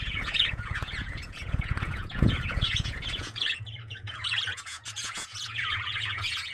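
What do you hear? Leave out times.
Several budgerigars chattering and chirping without a break, with some wing flapping and a few low thuds.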